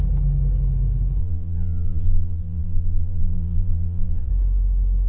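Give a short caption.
A Freightliner semi truck's diesel engine and road noise drone steadily inside the cab.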